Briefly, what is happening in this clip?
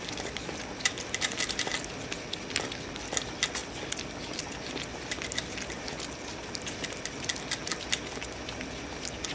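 Young flying fox chewing a piece of apple, working the juice out of the pulp: small wet clicks and smacks that come in scattered clusters.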